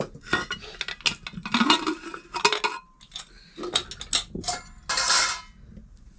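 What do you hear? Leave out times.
Metal dishes and utensils clinking and scraping in irregular bursts.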